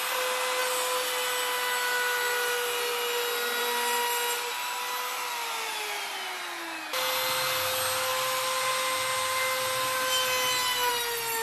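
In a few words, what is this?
router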